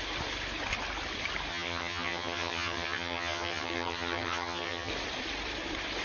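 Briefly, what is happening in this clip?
A steady rushing hiss, like running water, with faint scattered clicks.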